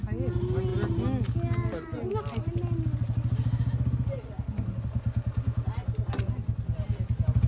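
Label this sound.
engine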